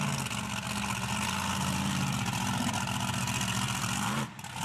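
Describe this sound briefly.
Monster truck engine revving hard under heavy throttle, its pitch swinging up and down again and again as the truck is driven on grass.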